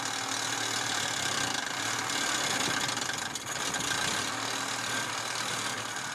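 Cordless Milwaukee reciprocating saw cutting steadily through the internal baffle of an intake manifold, its blade rasping through the metal. The cut stops near the end.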